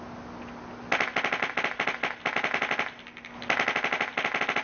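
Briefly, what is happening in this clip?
HPA airsoft rifle with a Polar Star Fusion Engine fired rapidly on semi-auto.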